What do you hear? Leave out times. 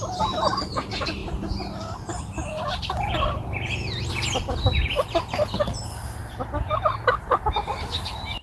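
Chickens clucking: a scatter of short calls one after another, with higher chirps among them.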